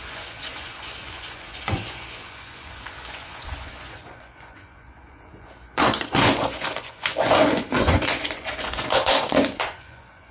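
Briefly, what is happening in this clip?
Noodles and lobster sizzling in a frying pan while a wooden spatula stirs and scrapes through them, knocking against the pan now and then.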